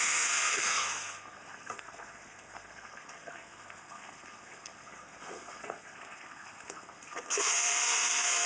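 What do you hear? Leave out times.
WORX cordless screwdriver running as it drives screws into a sheet-steel case.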